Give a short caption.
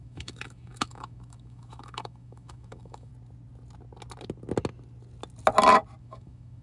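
Hard plastic makeup case being handled.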